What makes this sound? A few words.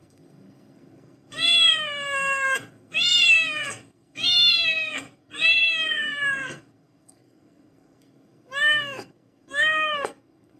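cat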